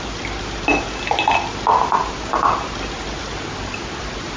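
A handful of light clinks and taps from a glass of iced espresso and a milk frother jug being handled, bunched between about a half and two and a half seconds in, as cold frothed milk is poured into the glass.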